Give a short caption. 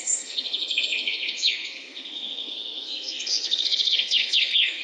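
Songbirds chirping and singing: quick runs of high, rapid trills and tweets, overlapping one another, with a few brief lulls.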